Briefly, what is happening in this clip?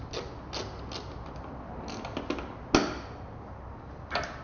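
Hand ratchet wrench clicking in quick runs as the coil-cover nuts are run down and snugged to about 7 foot-pounds.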